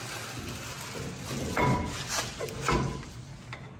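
Metal brake caliper clinking against the rotor and knuckle as it is slipped into place: two sharp metallic clinks with a brief ring, about a second apart, and a lighter knock between them.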